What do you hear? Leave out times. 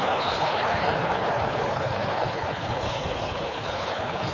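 Steady background noise of an indoor ball game in a sports hall, with a few faint ball bounces.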